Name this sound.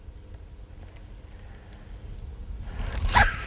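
fish splashing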